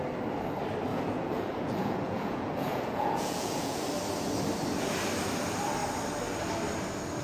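42nd Street Shuttle subway train moving along the station platform: a steady rumble of wheels on rail, with a hiss joining in about three seconds in and a few brief faint squeals.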